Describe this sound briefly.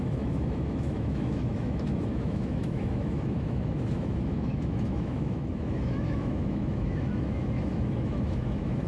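Steady low rumble of engine and airflow noise inside the cabin of an Airbus A319 airliner on its descent, heard from a window seat beside the engine.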